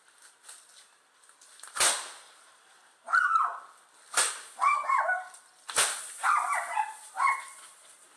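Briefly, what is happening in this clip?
A bullwhip cracking sharply about half a dozen times at glitter-filled balloons, some of the cracks popping a balloon. A dog barks in short bouts between the cracks.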